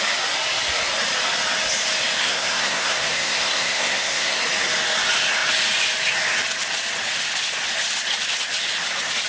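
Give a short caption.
Shark upright vacuum cleaner running steadily, its crevice tool sucking lint out of the cavity below a dryer's lint-trap opening.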